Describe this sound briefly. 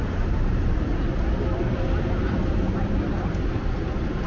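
Downtown street ambience at a busy intersection.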